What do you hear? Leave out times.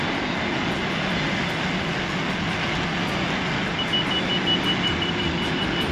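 Diesel tractor engine running steadily under work as the loader tractor pushes into brush and backs out.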